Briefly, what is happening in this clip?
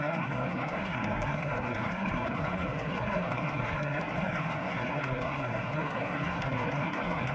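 Motorcycle engine running at a steady pitch on the move, with a constant rush of wind and road noise over it.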